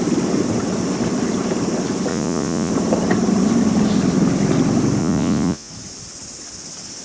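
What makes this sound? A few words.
outboard motor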